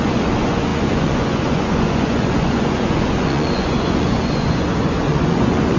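Steady noise of a train and station platform, a continuous rumbling hiss that fades in at the start, with a faint high tone about three and a half seconds in.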